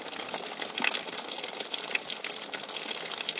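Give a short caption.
Light rain falling on foliage.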